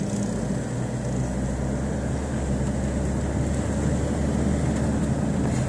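A car driving along a dirt track, heard from inside the cabin: a steady low engine drone with tyre and road rumble.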